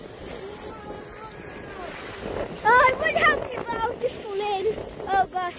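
Wind blowing on the microphone over choppy sea water lapping against a wooden groyne. High-pitched voices call out briefly about three seconds in and again near the end.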